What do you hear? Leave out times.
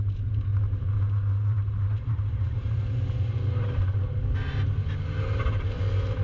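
Nissan 200SX heard from inside its cabin while driven at pace around a circuit: a heavy, steady low drone of engine and road noise, with the engine note rising and falling as the revs change.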